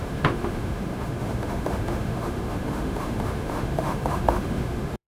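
Pencil sketching on drawing paper: a run of short, quick scratching strokes, with a few louder ones at the start and a cluster just before the sound cuts off abruptly near the end.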